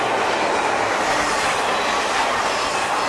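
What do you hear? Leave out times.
Intermodal freight train's cars rolling past, carrying highway trailers and double-stacked containers: a steady wheel-on-rail rumble and rattle.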